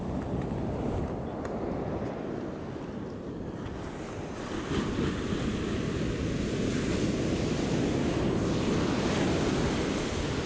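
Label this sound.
ocean surf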